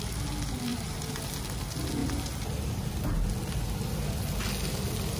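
Meat sizzling and spitting on a hot dome-shaped Genghis Khan grill pan, a steady crackling hiss, with one dull knock about three seconds in.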